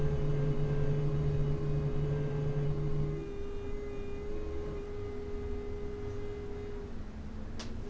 room, Novigrad, Croatia - wind instrument
room as wind instrument, with my soft contribution while opening/closing the doors, steps and thunder